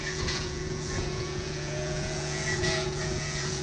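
Kubota U55-4 mini excavator's diesel engine running steadily, with a thin whine that rises slightly in pitch.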